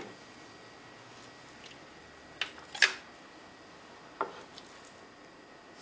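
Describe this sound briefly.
Kitchen things being handled and set down on a wooden counter and cutting board: a scattering of sharp knocks and clinks from a ceramic bowl, a wooden lemon reamer and a knife, about eight in all.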